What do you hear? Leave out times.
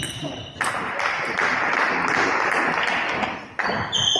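Scattered sharp ticks of a table tennis ball.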